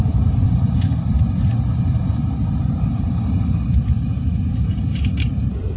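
Small screw-on camping gas stove on a gas canister burning at full flame: a steady low rush of gas and flame. A few light clicks are heard, and the tone shifts slightly near the end as a stainless steel pot is set on the burner.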